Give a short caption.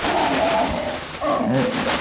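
Pretend dinosaur calls.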